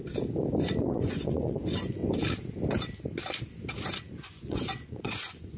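Small metal hand rake scraping and clicking against rock and gravel while digging for clams in a rock crevice: an irregular string of sharp scrapes and clicks, about two a second, over a low grinding of stones.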